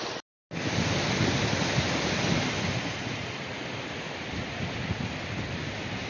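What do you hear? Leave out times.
Rushing water of a mountain waterfall and its rocky stream, a steady hiss.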